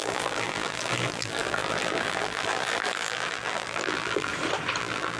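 A person biting into and chewing a crisp apple close to the microphone: small wet crunches and clicks, louder around two and a half seconds in.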